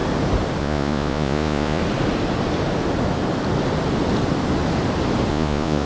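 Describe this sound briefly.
Whitewater rapids rushing steadily and loudly close to the microphone.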